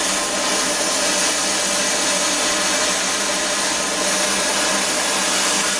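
Hand-held MAP gas torch burning with a steady hiss, its flame on a steel nut clamped in a vise to bring it to red heat.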